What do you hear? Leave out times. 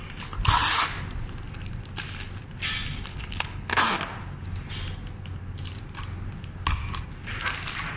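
Sheets of white wrapping paper being handled and gathered around flower stems, crinkling and rustling in irregular swishes.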